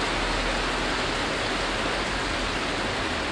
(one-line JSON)
{"title": "Oberkassel, Düsseldorf, Deutschland - Düsseldorf, under rhine bridge, April hailstorm", "date": "2012-04-19 10:16:00", "description": "Standing under a part of a rhine bridge at an april early afternoon. The sound of a hailstorm and some passing by cars in the distance.\nsoundmap nrw - topographic field recordings and social ambiences", "latitude": "51.23", "longitude": "6.76", "altitude": "31", "timezone": "Europe/Berlin"}